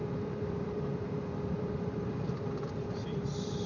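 Iveco truck's diesel engine running in tenth gear under engine braking on a long downhill grade, heard inside the cab: a steady drone with a steady whine over it. A short hiss comes near the end.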